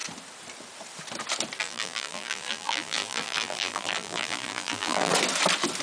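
Airedale terrier and puppies' claws clicking and pattering on wooden deck boards, a quick, irregular run of light taps, with a louder scuffle about five seconds in.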